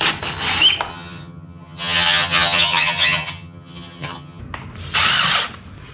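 Cordless driver running in four bursts of about a second each, driving screws into a plywood subfloor.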